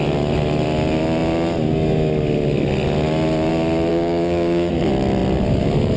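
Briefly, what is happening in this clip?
A stock 140cc single-cylinder four-stroke pit bike engine heard on board while racing. It revs up hard along the straights and drops sharply into each corner, again and again, over a steady rush of wind.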